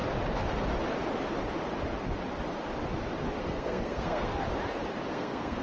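River water rushing steadily around a raft, with wind buffeting the microphone for about the first second.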